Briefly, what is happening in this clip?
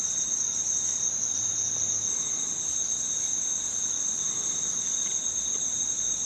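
Insects calling in a steady, high-pitched chorus at two pitches, the higher one louder.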